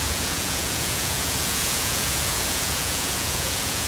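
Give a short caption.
Loud, steady rush of Niagara's Horseshoe Falls pouring past a tunnel portal directly behind the falling water.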